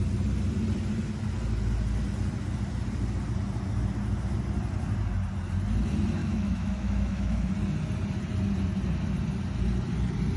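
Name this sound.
car engine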